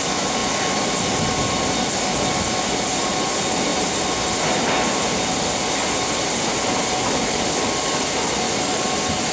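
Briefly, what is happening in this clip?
Wheat pouring out of a grain hopper wagon's open bottom doors into the receival pit: a steady rushing hiss.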